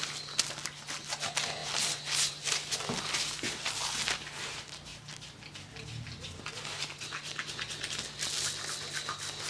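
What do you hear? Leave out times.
Hands rubbing and pressing a thick soap lather over a man's face, the foam making a fine crackling, squishing sound.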